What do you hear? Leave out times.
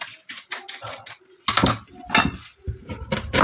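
Kitchen knife working a carrot on a cutting board.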